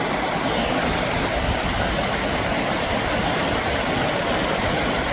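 Valley stream water flowing, a steady, even rushing noise.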